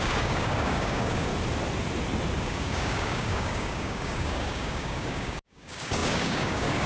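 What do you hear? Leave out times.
Heavy rain hissing steadily under rolling thunder.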